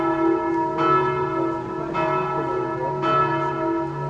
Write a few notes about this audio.
Bells ringing on a Sunday at 6pm